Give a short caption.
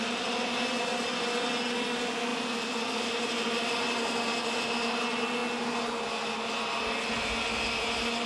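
Racing go-kart engines buzzing at high revs, a steady, unbroken drone.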